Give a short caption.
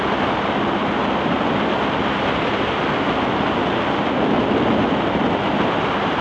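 Steady rush of water spray from a barefoot water skier's feet planing across the water behind a speeding tow boat, with wind on the microphone and a low steady engine hum underneath.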